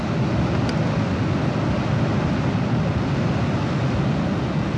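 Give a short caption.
Water rushing out beneath the Tucuruí Dam's spillway gates and churning below them.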